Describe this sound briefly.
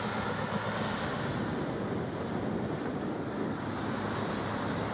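Heavy construction machinery such as an excavator running steadily.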